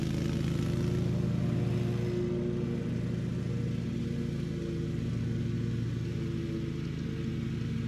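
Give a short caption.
Scag commercial walk-behind lawn mower running steadily while cutting grass. The engine's hum swells and fades a little as the mower moves across the lawn.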